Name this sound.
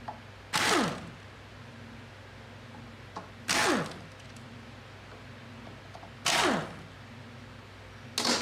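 air tool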